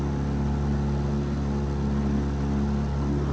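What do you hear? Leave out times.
Small motorboat's engine running steadily under way, with the rush of water from the churning wake.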